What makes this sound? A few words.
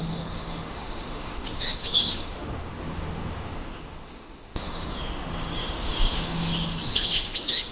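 songbirds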